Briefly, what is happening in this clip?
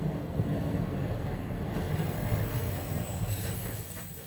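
Running noise of a SEPTA Market-Frankford Line Adtranz M-4 subway car heard from inside the car's end vestibule.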